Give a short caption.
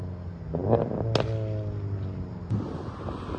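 2022 Toyota GR86's flat-four running through an aftermarket cat-back exhaust.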